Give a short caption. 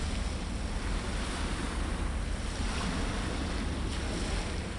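Sea surf washing in over shallow water, with wind rumbling on the microphone.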